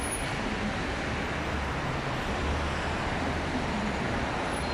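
Steady city traffic noise: an even low rumble with hiss, with no single event standing out.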